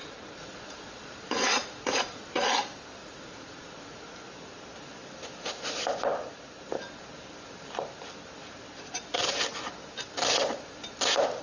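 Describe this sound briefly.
Chef's knife chopping scallion whites on a plastic cutting board.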